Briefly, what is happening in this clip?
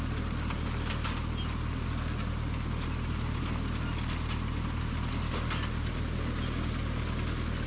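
Tractor engine running steadily under load while it pulls a McCormick Deering grain binder.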